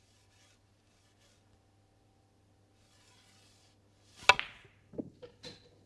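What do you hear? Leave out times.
Snooker balls clicking during a hard screw-back shot on the black.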